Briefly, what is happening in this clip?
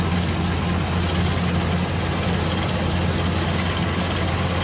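Kubota DC-105X combine harvester's diesel engine and threshing machinery running steadily while it cuts rice, with a loud, even, deep hum.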